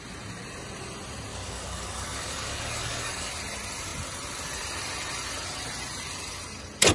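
2012 Mercedes-Benz E250's engine idling with a steady low hum. Near the end comes a single loud thump as the bonnet is slammed shut.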